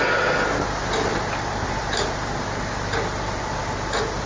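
Clock ticking faintly, about once a second, in a near-silent room.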